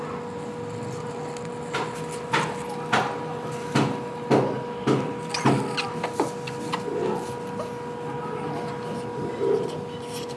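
Hard plastic toy animal figures and fence pieces being set down and knocked against a concrete floor: a quick run of about ten sharp clicks and taps, then one more near the end, over a steady faint hum.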